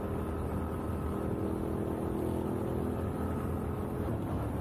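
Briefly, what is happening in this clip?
Sport motorcycle engine heard from on the bike.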